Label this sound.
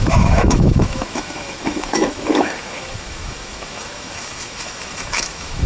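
pan lid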